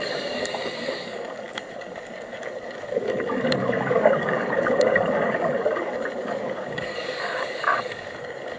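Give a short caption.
Scuba diver breathing through a regulator: a short hiss on each inhale.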